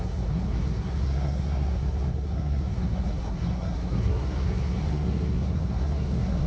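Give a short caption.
Harley-Davidson V-twin motorcycle engine running steadily at highway cruising speed, heard from the rider's seat with wind and road noise.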